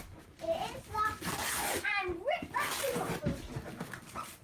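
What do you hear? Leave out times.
Children's short, high-pitched squeals and calls while wrapping paper is rustled and torn off a present.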